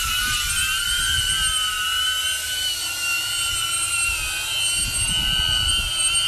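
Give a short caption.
DJI Avata FPV drone's propellers whining steadily, the pitch wavering up and down as the throttle changes, over a low rumble.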